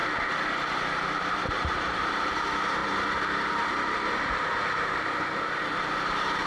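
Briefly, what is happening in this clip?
Go-kart engines running through a race, their pitch rising and falling as the karts speed up and slow down.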